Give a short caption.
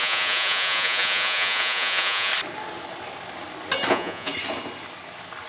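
Freshly added chopped bottle-gourd stems and leaves sizzling steadily in hot mustard oil in a steel wok, with a few knocks of a spatula stirring them.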